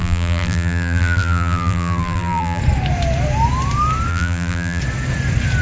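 Emergency-vehicle siren in a slow wail, starting about half a second in, sliding down, back up, then down again, faint over a steady low rumble.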